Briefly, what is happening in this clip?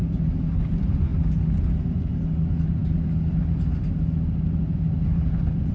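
Cabin noise of an Airbus A350-900 taxiing: a steady low rumble with a constant hum from the Rolls-Royce Trent XWB engines at idle and the cabin air system, with a few faint knocks.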